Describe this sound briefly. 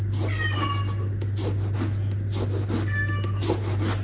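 A kitchen knife slicing into a whole aubergine on a wooden chopping board, with faint soft taps, over a steady low hum.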